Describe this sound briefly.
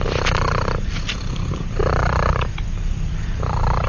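Orange tabby cat purring close to the microphone.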